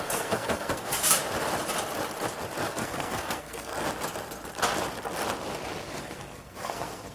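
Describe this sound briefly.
Large lumps of Kamado Joe Big Block lump charcoal pouring from a bag into a metal charcoal chimney starter, a dense rattling clatter of lumps tumbling and knocking against the metal and each other.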